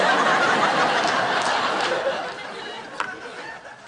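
Audience laughing. It is loudest at the start and fades away over about three seconds.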